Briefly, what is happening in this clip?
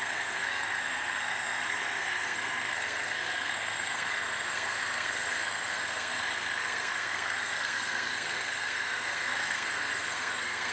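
Truck-mounted borewell drilling rig drilling a water well: its engine and air compressor are running steadily while compressed air blows rock dust out of the borehole. This makes a loud, even rushing noise that does not change.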